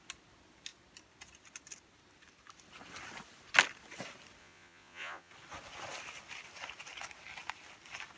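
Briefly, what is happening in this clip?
Bouts of rustling, crunching and tearing from dry material being handled, with a few sharp snaps.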